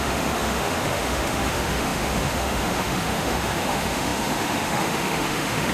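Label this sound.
waterfall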